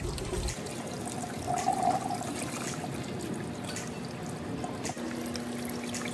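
Water trickling and splashing inside a PVC hydroponic grow tower, fed by its submersible pump, with faint plastic clicks as net cups are pushed into the tower's planting holes.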